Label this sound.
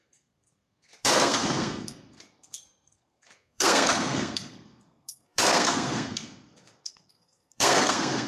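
pistol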